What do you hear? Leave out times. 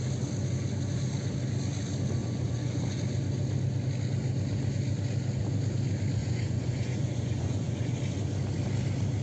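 Diesel-electric locomotive engine working under load on a steep climb, a steady deep drone with the rush of the moving train over it.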